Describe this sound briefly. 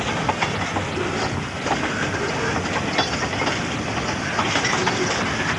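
Freight train cars rolling past with a steady clickety-clack of wheels over rail joints.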